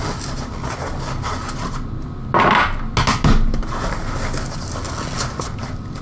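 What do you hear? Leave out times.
Hands handling a hockey card box and its foam card tray: light rustling and scraping.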